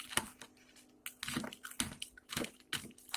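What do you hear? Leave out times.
A person chewing crunchy cereal in milk close to the microphone.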